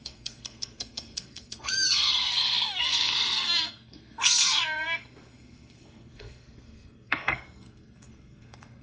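Savannah kitten meowing: two long calls that bend in pitch, the second shorter, then a brief call about seven and a half seconds in. A quick run of clicks comes before the calls.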